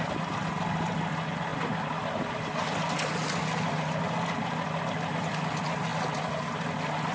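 Boat engine running steadily under a wash of water sloshing and splashing at the hull, with a few sharper splashes about two and a half seconds in.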